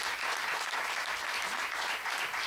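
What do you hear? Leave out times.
Applause.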